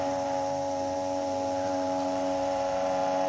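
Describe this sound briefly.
Electric drive of a torsion testing machine running, a steady whine of several tones as its chuck twists a plate-fixed bone specimen. It gets louder.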